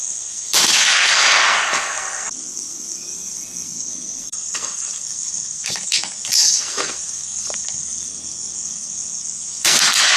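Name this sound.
rifle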